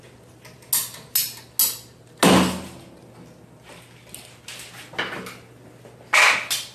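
Wooden crate boards knocking and clattering as they are handled and set down: three quick sharp knocks, then a heavier wooden thud about two seconds in, and another loud knock near the end.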